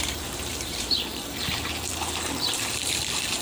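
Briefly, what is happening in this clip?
Water from a garden hose spraying and splashing into a shallow mud puddle. A bird chirps over and over above it.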